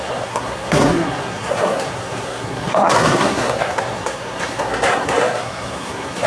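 Bowling alley lanes: a sharp thump about a second in, then a louder clattering crash of tenpins about three seconds in that dies away over half a second, over the hall's steady rumble of rolling balls and pinsetters.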